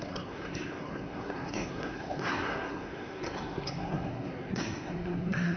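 Close-up chewing of a mouthful of rice and crisp fried food, with scattered small clicks and squelches as fingers mix rice on a steel plate; two sharper clicks near the end.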